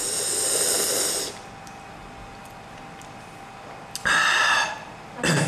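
A man breathing hard through his open mouth, hissing air in and out against the burn of extremely spicy fire noodles: one long breath of about a second and a half at the start, another about four and a half seconds in, and a short one near the end.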